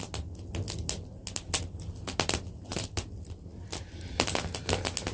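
Wood fire crackling, with frequent irregular sharp pops and snaps.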